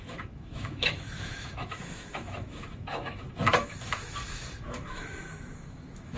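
Hands tightening the table lock knob of an unpowered scroll saw and handling the machine: faint rubbing and small clicks, with a few light knocks about a second in, midway and near the end.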